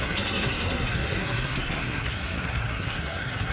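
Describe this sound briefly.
Steady road traffic.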